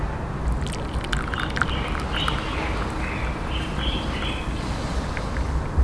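Tea pouring from a metal teapot into a ceramic cup, a splashing trickle with small clicks that starts about half a second in, over a steady low rumble.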